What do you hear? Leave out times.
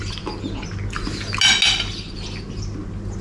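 A fork tapping and scraping on a ceramic plate during eating, with faint chewing.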